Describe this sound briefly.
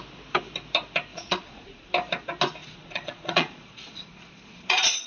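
Irregular metallic clinks and knocks of hand tools on metal, as a hydraulic hose is taken off the vibrator of a Bomag BW 100 AD roller. A faint steady hum runs underneath.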